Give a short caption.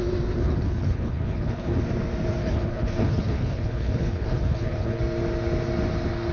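Motorcycle riding at motorway speed: a steady engine note under continuous wind and road noise.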